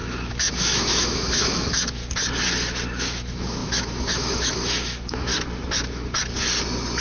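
Drawing on paper: quick, short scratchy strokes, about two or three a second, as lines are sketched one after another. Faint.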